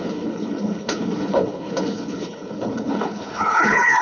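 Chicken jalfrezi sizzling in a nonstick wok as a wooden spatula stirs and scrapes through it, with a few sharp scrapes. About three and a half seconds in, a short high-pitched call rises and falls.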